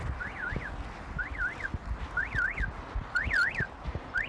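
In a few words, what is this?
car alarm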